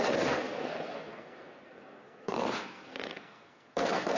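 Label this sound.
fireworks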